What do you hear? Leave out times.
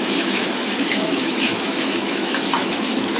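Water running steadily into a bowl of biryani rice to soak it, with a continuous splashing gush.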